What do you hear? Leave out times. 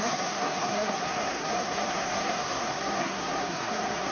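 Hand-held air plasma cutter cutting steel on a down-draft table, a steady hiss over the steady hum of the table's fume-extraction blower.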